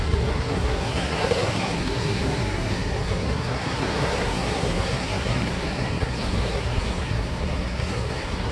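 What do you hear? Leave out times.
Turbulent white water rushing below a dam spillway: a steady, even rush of water with no breaks, with wind buffeting the microphone.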